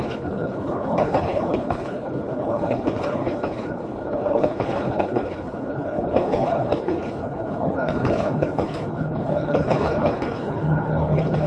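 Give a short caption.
Passenger train coaches rolling through a level crossing, wheels clacking over the rail joints in a repeated rhythm under a steady rumble, with the crossing's warning signal sounding a steady tone throughout.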